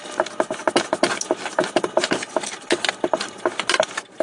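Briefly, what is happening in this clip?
Small wooden rolling pin pushed back and forth over flatbread dough on a floured worktop, making many quick, irregular light clicks and taps.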